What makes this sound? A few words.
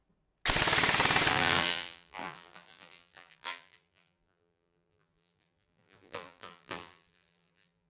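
airsoft gun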